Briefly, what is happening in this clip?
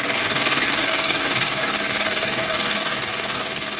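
Small gas-fired model steam engine on a Meccano steam dog cart running steadily with no load.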